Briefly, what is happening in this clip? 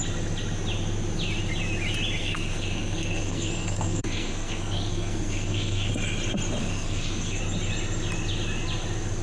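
Forest ambience: bursts of bird chirping come and go over a steady high insect drone and a low steady hum.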